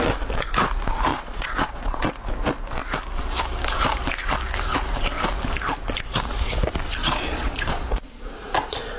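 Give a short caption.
Freezer frost ice being bitten and chewed close to the microphone: a dense, rapid run of crisp crunches.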